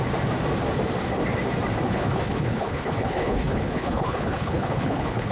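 Steady rumbling clatter of a river-raft ride's conveyor lift as the round raft is carried up the incline.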